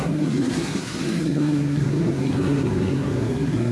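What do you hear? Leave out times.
BMW 3 Series engine running just after being started.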